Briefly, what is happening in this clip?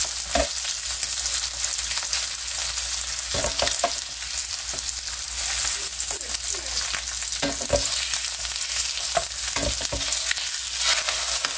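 Eggs and sausage patties sizzling steadily in a nonstick electric skillet, with a plastic spatula scraping and tapping against the pan now and then as the eggs are pressed flat and their yolks broken.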